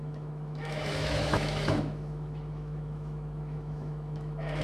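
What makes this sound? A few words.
sewing machine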